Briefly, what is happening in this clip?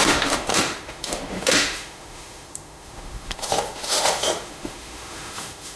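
Metal hand tools prying, tapping and scraping at painted wooden window trim: irregular sharp clicks and knocks with short scrapes, in clusters.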